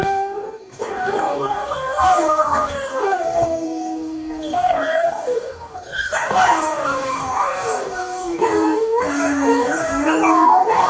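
Dog howling: long wavering howls that slide up and down in pitch, with short breaks about half a second in and around five seconds in, and several howls overlapping in the second half.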